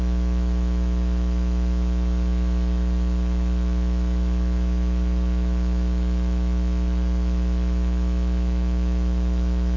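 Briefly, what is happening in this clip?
Steady electrical mains hum with its overtones under a constant hiss, unchanging throughout; no singing or instruments are heard.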